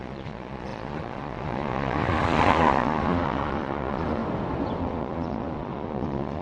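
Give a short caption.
Brussels trams running on their track.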